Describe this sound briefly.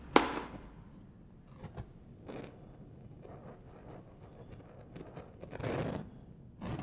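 Handheld butane torch.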